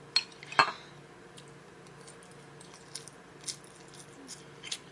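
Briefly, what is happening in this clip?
Metal spoon clinking against a ceramic rice bowl.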